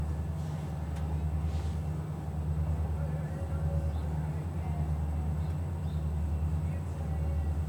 Recorded in the parking lot of the Forgotten Star Brewery adjacent to the railroad tracks leading to the Northtown yard in Fridley, MN
Minnesota, United States